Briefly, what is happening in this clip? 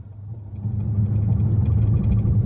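Dodge Charger's V8 engine heard from inside the cabin while driving.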